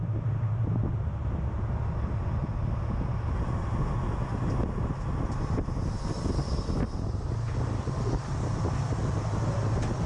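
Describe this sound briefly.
Loud, steady rumbling road and wind noise from a semi-truck's trailer tyres and running gear, heard close up from a camera mounted under the trailer.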